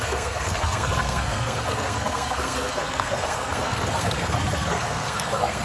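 Shallow rocky creek running over stones: a steady rush of flowing water.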